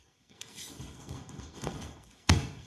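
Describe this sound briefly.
Bare feet stepping and shuffling on judo mats.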